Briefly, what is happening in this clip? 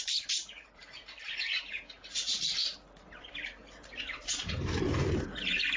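Budgerigars chattering and squawking in rapid, high-pitched runs of calls.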